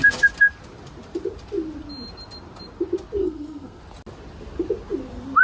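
Racing pigeons cooing in low, falling notes, about once a second. Near the start a pigeon flaps its wings as a short rush of noise, and short high whistled notes sound near the start and again near the end.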